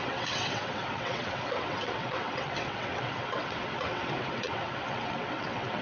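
A metal stirring utensil knocking and scraping against the side of a stainless steel pot while onions and peppers fry in oil, with a steady sizzle underneath. There are about seven sharp knocks at uneven intervals, the loudest about four and a half seconds in.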